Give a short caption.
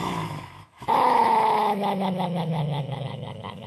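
Small long-haired dog growling in about eight long growls, each sliding down in pitch, with short breaks between them: an angry warning growl as a hand holds its muzzle.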